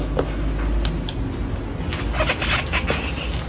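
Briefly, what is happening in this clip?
Flathead screwdriver prying a solid rubber tire's bead into a small scooter wheel rim, to seat the last section still sunken into the rim: scattered scrapes and clicks of the steel blade against rim and rubber.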